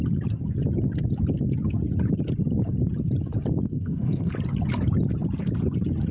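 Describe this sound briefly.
Water trickling and splashing around a small fishing boat, with scattered short splashes over a steady low rumble.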